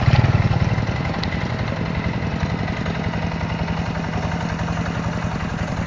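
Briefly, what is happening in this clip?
Two-wheel hand tractor's single-cylinder diesel engine running steadily under load as it pulls through a flooded rice paddy, with a fast, even firing beat and a steady high whine.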